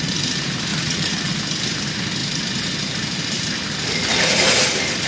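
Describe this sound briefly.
Roller coaster train running on its track.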